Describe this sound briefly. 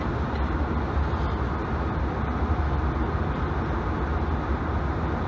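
Steady outdoor background rumble and hiss.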